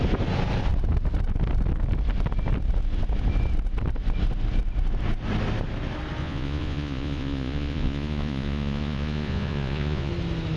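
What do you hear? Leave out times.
Motor scooter engine on a group ride.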